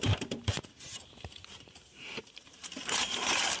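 Handling noise from connecting cables at the back of a desktop PC: a few light clicks and knocks, then a louder rustling scrape near the end.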